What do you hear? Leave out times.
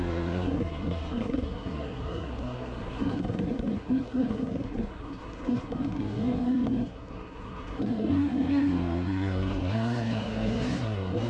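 KTM motorcycle engine pulling along a dirt forest road, its pitch repeatedly rising and falling as the throttle opens and closes through the gears.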